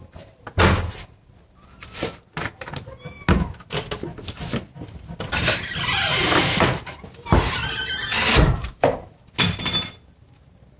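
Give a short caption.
Cat licking at and pawing a plastic yogurt cup on cardboard: irregular small clicks and taps.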